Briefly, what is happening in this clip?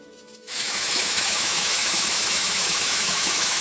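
Creek water flowing over a small log jam.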